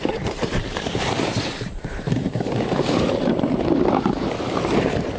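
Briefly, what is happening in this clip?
Stiff PVC fabric rustling, crinkling and scraping as a rolled bundle is pulled out of a nylon carry bag by hand and unfolded on the ground.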